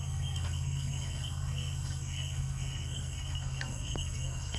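Night insects, crickets, chirping in a steady pulsing chorus over a constant low rumble, with a few sharp cracks from the wood cooking fire in the second half.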